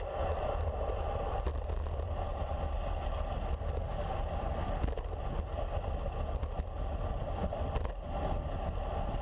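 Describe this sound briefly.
Steady wind rush over a handlebar-mounted camera's microphone, mixed with the rolling noise of a road bike's tyres on asphalt at speed.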